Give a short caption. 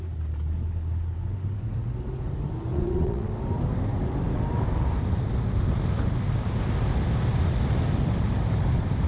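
A Porsche's engine, first a steady low idle.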